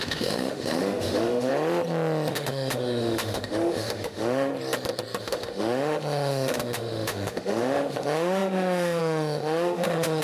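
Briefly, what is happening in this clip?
MINI Cooper S 5-door's turbocharged 2.0-litre four-cylinder, free-revved again and again through a custom exhaust.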